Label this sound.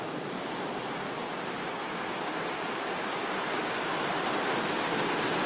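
ocean waves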